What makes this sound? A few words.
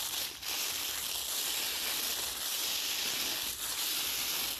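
footsteps in leaves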